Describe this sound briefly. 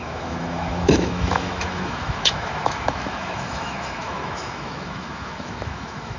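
Scattered clicks and knocks from saxophones and gear being handled while the players get ready.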